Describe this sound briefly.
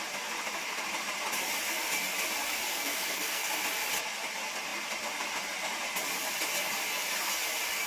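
Large vertical band saw running and sawing through timber: a steady, hissing rasp of the blade in the wood over the machine's drone.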